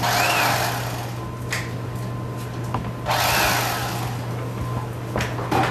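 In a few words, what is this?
electric knife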